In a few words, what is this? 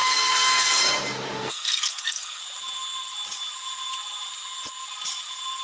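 machine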